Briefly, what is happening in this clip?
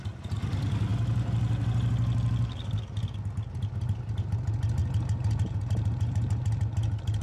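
1959 Harley-Davidson FLH Panhead's 74 cubic inch V-twin kick-started, catching at once with a loud, lumpy rumble.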